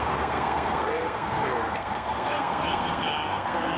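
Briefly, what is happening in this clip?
Steady city-street traffic noise as a line of cars, among them a lime-green BMW M4 coupe, pulls away and drives past.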